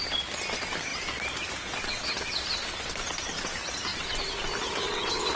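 Birds chirping in a pine wood, short scattered calls over a bed of irregular crackling clicks. About four seconds in, a steady low tone with a higher one above it comes in and holds.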